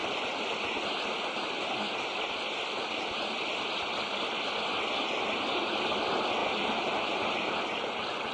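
Steady rushing hiss with no pitch and no words, even in level, cutting off abruptly at the very end.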